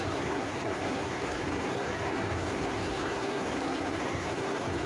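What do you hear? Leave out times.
Steady rain falling, a constant even hiss.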